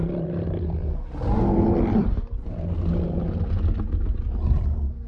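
Kong, the film's giant ape, growling: a deep rumbling growl that swells to its loudest about one and a half to two and a half seconds in, then eases and carries on until about five seconds in.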